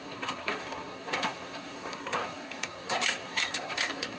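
Metallic clinks and knocks of a V-band clamp and exhaust pipe being worked loose as the stock catalytic converter comes free of a Porsche 992 Turbo's exhaust. The knocks are scattered at first and come thicker near the end, over a steady low hum.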